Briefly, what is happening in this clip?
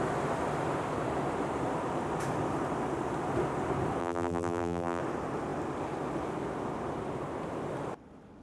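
Severe storm wind with driving rain.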